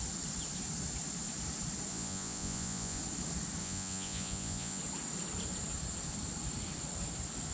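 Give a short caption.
Insects trilling in a continuous high-pitched chorus that holds steady throughout.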